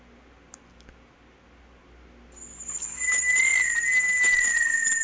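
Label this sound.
tinamou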